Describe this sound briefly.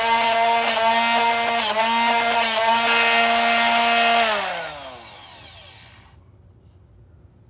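Drill Doctor 500X drill-bit sharpener running.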